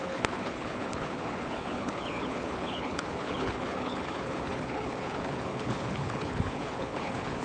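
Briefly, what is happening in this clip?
Steady light rain pattering on wet grass, with scattered sharper drop ticks. A few short, faint, high chirps from birds come through it now and then.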